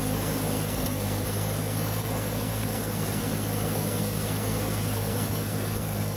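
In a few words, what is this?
tractor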